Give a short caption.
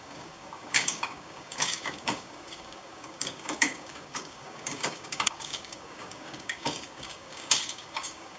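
Screwdriver clicking and scraping on a wall switch's screws while the switch and its wires are handled and pulled from the wall box.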